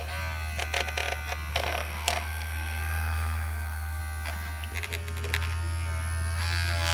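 Ribbit handheld electric vibrating massager buzzing with a steady low hum, held against a cat's head. A few brief rattles come through as the vibration carries into her teeth, mostly about half a second in and again near the end.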